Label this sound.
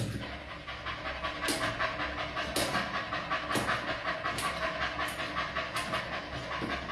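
dog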